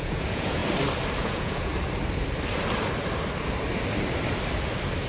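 Steady rushing of water churning below a dam spillway.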